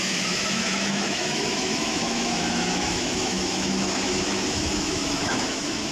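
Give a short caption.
Paris Métro MP14 rubber-tyred train pulling away along the platform into the tunnel, with a steady loud rolling rumble.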